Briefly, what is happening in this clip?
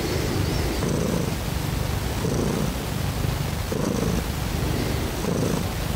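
Domestic cat purring close up as it kneads.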